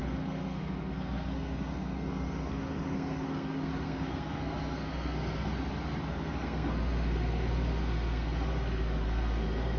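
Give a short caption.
Komatsu PC200 excavator's diesel engine running steadily while it digs and loads soil.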